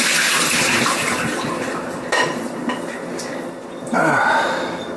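Water poured off solidified cannabis butter through a strainer, a splashing rush that thins out over about two seconds, then a single sharp clink of kitchenware, and another brief rush of sound near the end.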